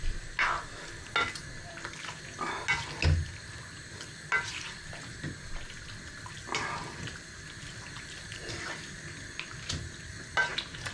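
Stirring meat stewed with onion and dill in a kazan: irregular scraping strokes and clinks of the utensil against the pot.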